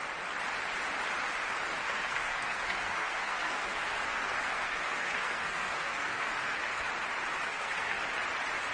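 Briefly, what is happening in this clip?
Concert audience applauding in a hall.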